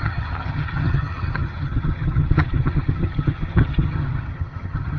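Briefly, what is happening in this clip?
Wind rush and road rumble on a bicycle-mounted camera riding along a wet tarmac lane, with frequent short rattling knocks from the bike and its mount over the bumps.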